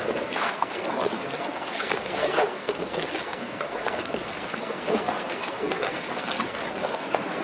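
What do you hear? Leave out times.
Water lapping, splashing and gurgling against a plastic kayak hull as the kayak moves, with many small irregular splashes.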